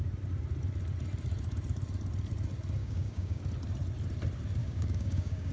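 V-twin cruiser motorcycle engine running at low speed, a steady low rumble. A single sharp click comes about four seconds in.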